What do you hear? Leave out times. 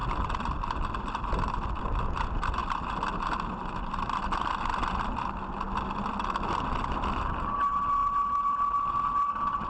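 Ride noise picked up by a camera on a moving bicycle: tyres rolling over brick paving, with a steady rumble and a dense clatter of small rattling clicks.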